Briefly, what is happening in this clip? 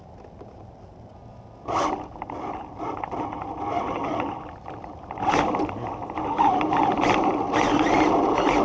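Radio-controlled car driving over pavement with the camera riding on it. A motor whine wavers up and down with the throttle over a rough rush of tyre and wind noise.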